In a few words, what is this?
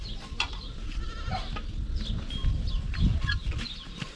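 stone roller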